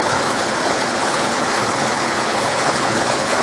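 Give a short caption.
Steady rain falling in a thunderstorm.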